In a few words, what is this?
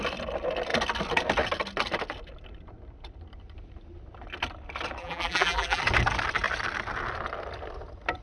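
toy car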